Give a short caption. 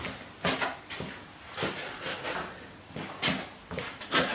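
Spanners being fetched and handled.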